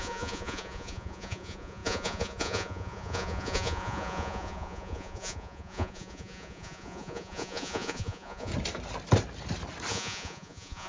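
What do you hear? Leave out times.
Sheets of sticker vinyl handled and rustled on a workbench.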